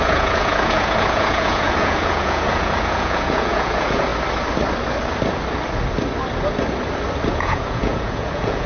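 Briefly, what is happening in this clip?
A concrete mixer truck's diesel engine running steadily amid city street noise, with people talking.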